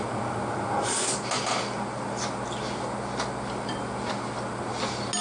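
A man eating, breathing hard through his nose: a short hissing nasal breath about a second in, a few small clicks of chewing or chopsticks, and a sharp click near the end, over a steady low hum.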